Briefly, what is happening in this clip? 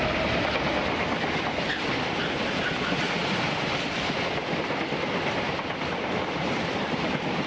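A Class 66 diesel locomotive hauling a freight train of empty flat wagons approaches and passes.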